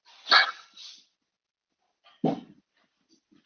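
A dog giving two short barks, about two seconds apart.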